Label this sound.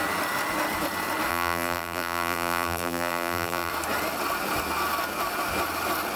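mixer grinder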